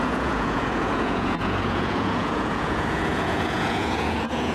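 Road traffic passing close by: a steady rush of tyre and engine noise from cars and a van driving past, with a low engine hum underneath.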